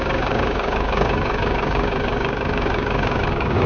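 Yanmar mechanical marine diesel engine idling steadily with a regular clatter, heard up close in the engine compartment.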